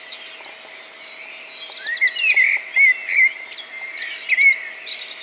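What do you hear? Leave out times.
Songbirds singing at dawn.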